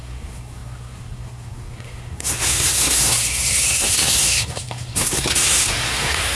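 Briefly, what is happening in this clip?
Breath blown hard into a long rubber balloon to inflate it.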